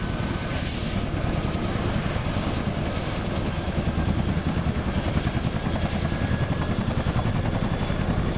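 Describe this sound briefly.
Boeing CH-47 Chinook's twin-turbine engines and tandem rotors running on the ground during warm-up: a steady, dense rotor beat with a thin high whine over it. It grows a little louder.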